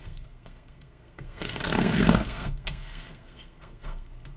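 A sealed cardboard box being opened by hand: small clicks and taps on the cardboard and its sealing tape, with a longer scraping rustle from about one and a half seconds in.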